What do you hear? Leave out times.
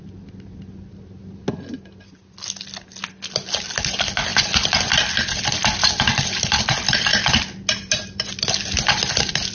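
Pork and ginger being stirred vigorously in a stainless steel bowl, working the soy-sauce marinade into the meat: a utensil rapidly scrapes and clicks against the metal sides.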